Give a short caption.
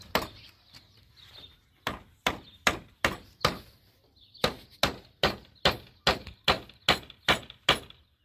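Hammer driving nails into old wooden planks.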